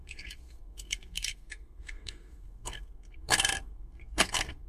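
Light metallic clicks and short scrapes from a Dinky Toys diecast model car being handled on a wooden workbench, with two louder rattling scrapes in the second half.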